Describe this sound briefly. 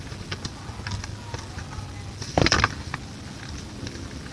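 Scissors snipping through a toy car's cardboard-and-plastic blister package.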